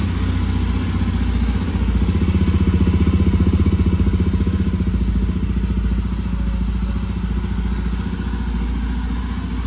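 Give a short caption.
Jawa 42 Bobber's single-cylinder engine idling steadily just after a cold start, the bike having stood unridden for six months.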